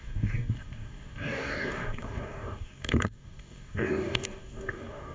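Scuba regulator breathing underwater: two long breaths, each about a second, with a sharp click between them.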